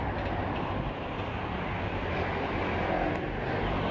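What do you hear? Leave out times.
Road traffic passing close by.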